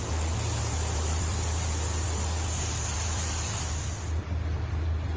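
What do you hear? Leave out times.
Loud rush of floodwater and storm noise recorded on phones, with a heavy steady low rumble.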